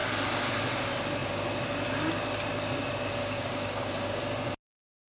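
Off-road 4x4 engines running at low speed, with a steady whine over the engine noise. The sound cuts off suddenly about four seconds in.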